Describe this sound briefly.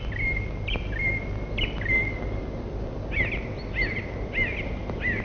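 A songbird calling in repeated whistled notes. First come four spaced notes, each a quick downward stroke into a short held tone.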